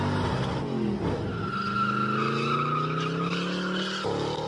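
A car engine running at high revs, its pitch sweeping up and down, with a steady tire squeal lasting about two seconds from a little before two seconds in: tires spinning under hard acceleration.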